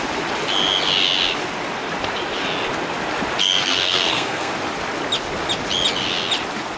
Boddam, Dunrossness, south Shetland - Oystercatchers and Terns (I think?)
After visiting the Croft House Museum, I was so struck to see sheep grazing right beside the sea that I wanted to document the maritime sonic texture of the situation. Seabirds are a huge feature of the soundscape in Shetland, and I think in this recording, what you can hear are Terns and Oystercatchers. Recorded with Audio Technica BP4029 and FOSTEX FR-2LE.